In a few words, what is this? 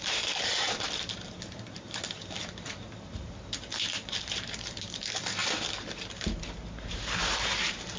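card wrapper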